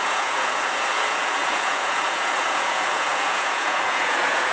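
Plumber's gas torch flame hissing steadily as it heats a sweated copper pipe joint at a brass valve, bringing it up to soldering temperature.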